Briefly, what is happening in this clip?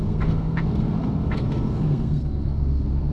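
Mercedes Actros truck's diesel engine pulling steadily, heard from inside the cab, with frequent short rattles and knocks from driving a rough quarry track.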